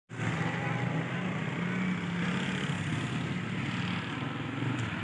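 Road vehicle on the move: a steady engine hum under wind and road noise. It starts abruptly a moment in and cuts out briefly near the end.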